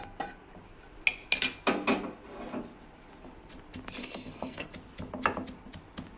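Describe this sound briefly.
Whole toasted spices (coriander, fennel, fenugreek and mustard seeds) knocked out of a nonstick frying pan into a wooden mortar.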